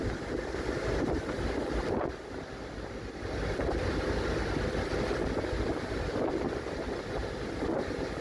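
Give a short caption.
Ferry under way on the river: a steady rush of water and engine noise, with wind gusting on the microphone and a few sharp knocks.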